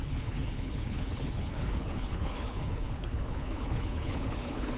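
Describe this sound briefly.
Mountain bike descending a dirt trail at speed: steady wind noise on the microphone and tyre rumble.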